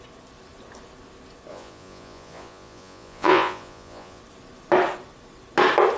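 Plastic water bottle crackling and popping as someone drinks from it: four sharp pops, the first about halfway through, the last two close together.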